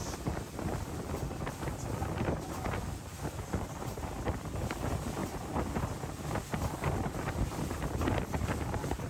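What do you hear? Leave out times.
Wind buffeting the microphone aboard a Kevlacat 2800 power catamaran under way, over the steady rush of water along the hull and the low drone of its engines.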